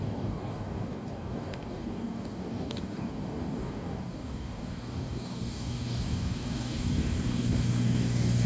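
Street traffic: a motor vehicle's engine hum over general road noise, growing steadily louder over the last few seconds as the vehicle approaches.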